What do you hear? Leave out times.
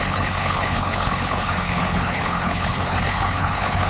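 An engine idling with a steady, even low hum that stays the same throughout.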